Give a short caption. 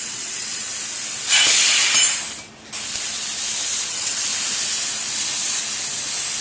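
Laser tube-cutting machine working a steel pipe: a steady hiss of gas from the cutting head over a low machine hum.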